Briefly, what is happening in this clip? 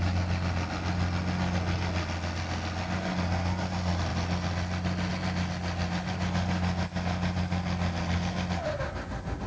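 International Harvester farm tractor's engine pulling a weight-transfer sled under heavy load, running at a steady high note.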